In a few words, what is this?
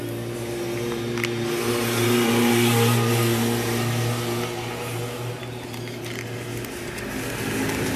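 vehicle engine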